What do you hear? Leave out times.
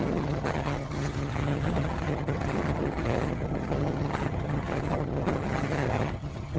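Heavy wind buffeting on the microphone of a motorcycle riding at high speed, with the sport bike's engine faintly beneath it.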